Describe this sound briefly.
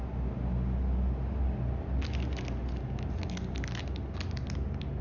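Plastic candy wrappers being handled and crinkled up close.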